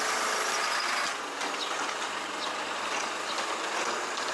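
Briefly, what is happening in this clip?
Ladder truck running: a steady mechanical noise with irregular clicking and rattling throughout.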